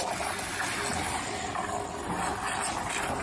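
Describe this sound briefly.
Espresso machine's steam wand frothing milk in a plastic jug.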